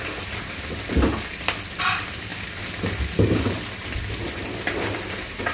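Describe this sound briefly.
Thick-cut bacon frying in a skillet: a steady hiss of sizzling fat with irregular pops and crackles.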